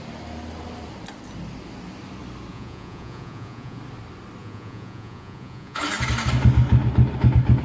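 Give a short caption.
Yamaha Y15ZR 150 cc single-cylinder four-stroke motorcycle fitted with a UMA Racing exhaust: a few key clicks at the ignition.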